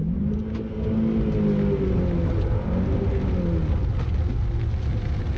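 Audi S1's engine heard from inside the cabin, revving up about half a second in, holding, then dropping away a few seconds later over a steady low rumble.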